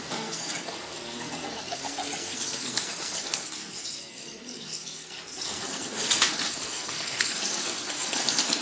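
A flock of Syrian domestic pigeons in a loft, wings flapping and fluttering with some cooing underneath. A loud flurry of wingbeats comes about six seconds in.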